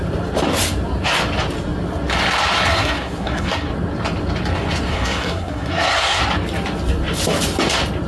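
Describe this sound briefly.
A black-and-white stray cat eating dried anchovies, with scattered sharp crunches as it chews.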